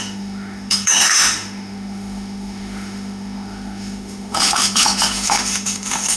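Steel spoon clinking against a stainless steel bowl, then scraping as it stirs hibiscus flower powder into a thick dark paste, in a run of quick strokes for about two seconds near the end. A steady low hum sits underneath.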